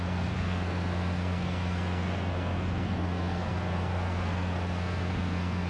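Cessna 177RG Cardinal's Lycoming IO-360 engine and propeller at takeoff power in the climb just after liftoff: a steady low drone under a rush of air.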